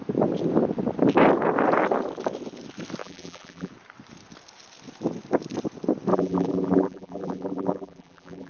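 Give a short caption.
Gusty wind buffeting the microphone, mixed with irregular crunching on gravel.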